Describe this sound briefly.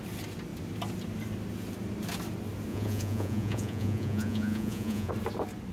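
A steady low engine hum.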